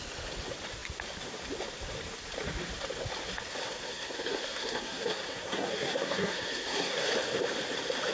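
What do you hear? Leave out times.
African elephants wading and bathing in a shallow waterhole, water sloshing and splashing continuously.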